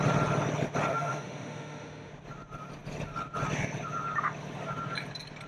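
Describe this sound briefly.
A truck's backup alarm beeping over and over while its engine runs with a steady low hum, with scattered knocks and clatter. At the fire scene this is most likely a fire truck reversing.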